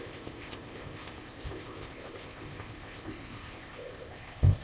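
Tempe, chillies and sweet soy sauce frying in a wok with a steady soft sizzle. One dull thump about four seconds in.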